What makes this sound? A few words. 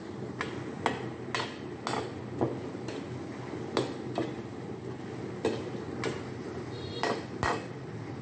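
wok stirring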